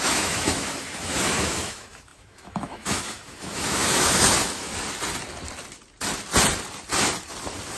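Plastic packaging rustling and crinkling as folded towels are handled, in two long swells and then a few short bursts near the end.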